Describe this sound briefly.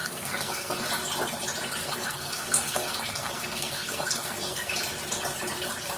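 Chicken adobo sizzling steadily in a nonstick wok over a gas flame.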